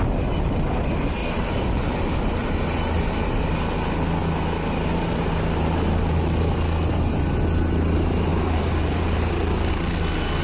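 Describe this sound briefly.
Helicopter running on the ground with its main and tail rotors turning.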